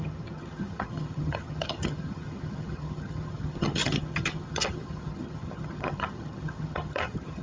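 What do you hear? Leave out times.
Soft, scattered taps and clicks of silicone pop-it puzzle pieces being picked up, handled and set into a plastic tray.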